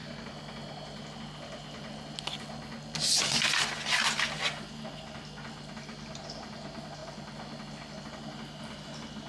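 A sheet of paper rustling in two quick bursts, about three and four seconds in, as the printed instruction sheet is handled and turned over. A faint steady low hum lies under it.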